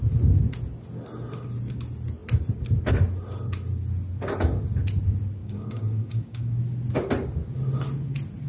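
Scattered small clicks and scrapes of fingers screwing a chrome valve-stem cap onto a tire's valve stem, with a few short rustles of handling.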